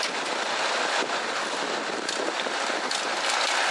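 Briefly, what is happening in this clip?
Wind driving fine snow: a steady hiss with scattered sharp crackles.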